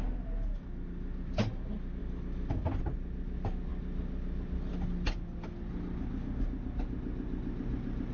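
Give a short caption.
Diesel engine of a JCB 3CX backhoe loader running.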